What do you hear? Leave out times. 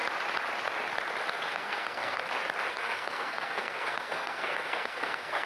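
Studio audience applauding steadily, many hands clapping.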